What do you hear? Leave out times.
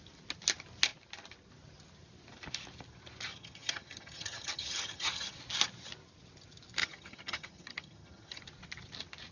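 Kraft wrapping paper and packing tape being cut, peeled and pulled open by hand.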